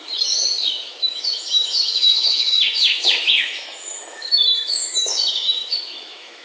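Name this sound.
bird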